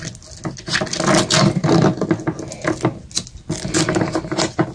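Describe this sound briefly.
Velcro strap being wrapped around and pressed onto a portable grill's handles: short tearing sounds and scattered handling clicks.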